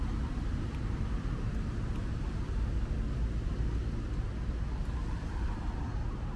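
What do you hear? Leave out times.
Steady city traffic noise, an even low rumble of road vehicles with no single event standing out.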